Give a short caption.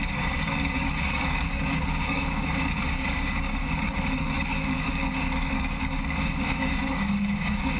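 Harley-Davidson Road King motorcycle with its V-twin running at a steady cruising speed, with wind and road noise.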